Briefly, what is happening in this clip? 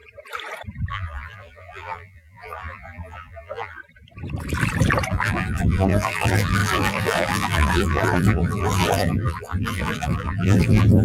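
Shallow lake water lapping and trickling over and around a rock.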